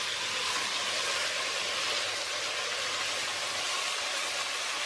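Seasoned cow cod pieces sizzling steadily in hot oil in a stainless pressure-cooker pot, being sautéed and stirred with a wooden spatula at the start of browning.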